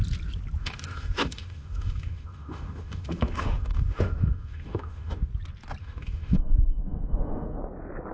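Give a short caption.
Cast net being thrown and hauled from a kayak: water sloshing and splashing, with scattered knocks and rattles of net and gear being handled.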